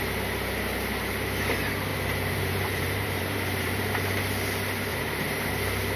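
Fishing boat's engine running steadily: a constant low drone with a thin, steady high whine above it.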